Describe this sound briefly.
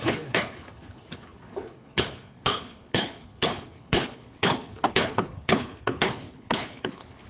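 Hard tools striking concrete and stone rubble: a single loud knock.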